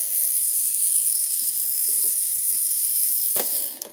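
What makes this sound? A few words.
power tool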